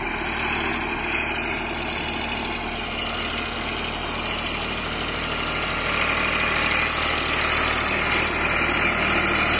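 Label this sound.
tractor engine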